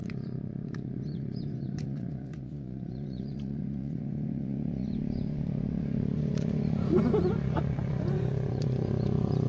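A steady engine drone, with scattered sharp clicks and small high chirps over it.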